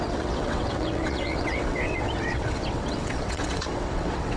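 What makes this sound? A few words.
birds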